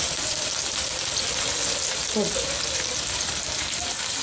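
Masala-coated seer fish (king mackerel) slices sizzling and crackling steadily in hot oil in a nonstick pan, with one sharp click near the end.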